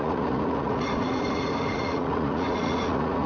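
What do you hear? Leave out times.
Long hand-held turning chisel cutting into a spinning wooden spindle on a lathe: a rasping, scraping hiss that swells and drops with each pass of the tool. Under it the lathe runs with a steady hum.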